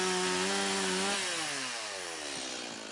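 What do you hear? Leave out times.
Stihl MS 180 two-stroke chainsaw at full throttle, its freshly sharpened chain cutting through a birch log.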